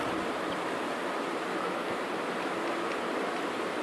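Steady hiss of the recording's background noise, with a single short click a fraction of a second in.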